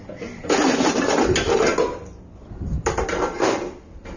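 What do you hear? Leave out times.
Metal cooking vessels clanking and rattling as they are handled and stacked: pressure cookers, a large bowl and ladles. There is a long, loud spell of clatter.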